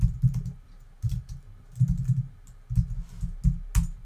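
Typing on a computer keyboard in short bursts of rapid keystrokes, with brief pauses between the bursts.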